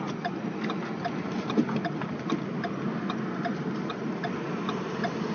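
Car turn-signal indicator ticking steadily for a right turn, over the car's engine and road noise inside the cabin.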